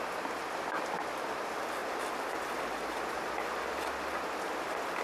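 Knife cutting through a head of lettuce on a wooden cutting board: a few scattered crisp cuts and taps of the blade against the board, over a steady background hiss.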